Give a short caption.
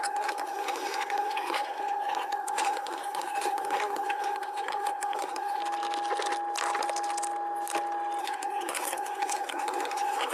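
Sped-up time-lapse audio of a Stanley PowerLock tape measure being taken apart and put back together by hand: scattered small clicks and rattles of the casing, screws and tape.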